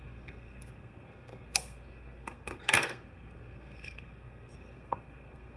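Scissors snipping yarn and being handled on a tabletop: a few short, sharp clicks, the loudest about two and a half seconds in.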